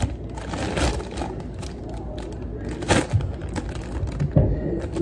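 A clear plastic bag of red seedless grapes crinkling and rustling as hands handle it, with the grapes shifting inside. The sound comes as irregular rustles and sharp clicks.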